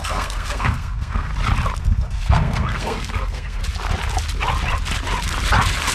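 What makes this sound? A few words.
dog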